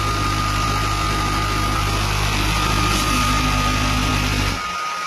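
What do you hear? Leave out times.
Sculpfun S30 Ultra diode laser engraver running while it cuts plywood: a steady hum and hiss with a thin high whine.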